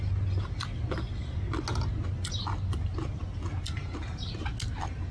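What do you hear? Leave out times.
Close-up chewing of crisp young green mango, with scattered crunches and a few spoon clicks on a china bowl. Faint bird chirps and a low steady hum sit underneath.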